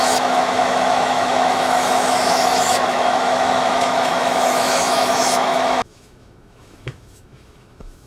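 A small motor running with a steady whirring noise and a constant low hum, cutting off abruptly about five and a half seconds in.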